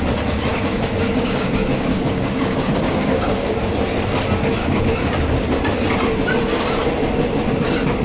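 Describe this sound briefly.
Moving passenger sleeper train heard from inside the carriage: a steady rumble of the wheels on the track with scattered clicks and a steady hum running through it.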